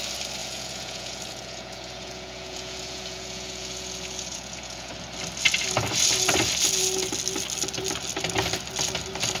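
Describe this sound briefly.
Skid steer engine running steadily.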